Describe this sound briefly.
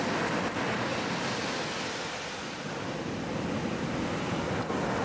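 Ocean surf breaking and washing up a sandy beach: a continuous rush of white water that swells and eases as each wave comes in.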